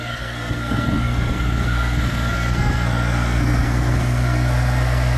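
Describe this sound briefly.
2004 Case DX24E compact tractor's diesel engine running steadily as the tractor drives.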